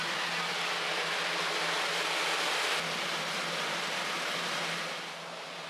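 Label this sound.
rushing air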